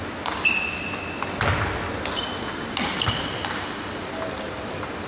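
Table tennis rally: the celluloid ball clicking sharply off the rackets and the table, about nine clicks spaced unevenly, often in quick pairs. Several of the clicks carry a brief high ring.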